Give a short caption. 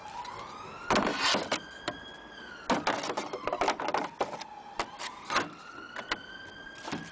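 A wailing emergency-vehicle siren.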